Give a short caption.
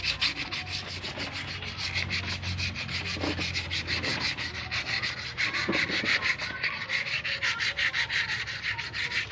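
Hand rubbing and sanding the hardened surface of a cement sculpture, a continuous gritty scraping made of rapid short strokes.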